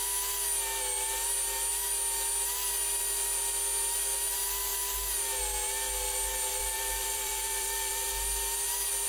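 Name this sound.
electric drill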